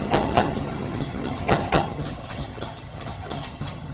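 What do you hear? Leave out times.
Keisei 3000-series electric commuter train pulling out of a station: its traction motors whine, rising in pitch as it accelerates.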